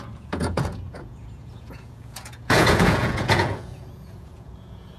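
Thin sheet-metal panel being handled and dropped onto a scrap pile: a knock about half a second in, then a loud metallic crash near the middle that rattles on for about a second.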